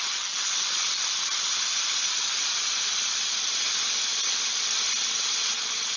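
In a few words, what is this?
core drill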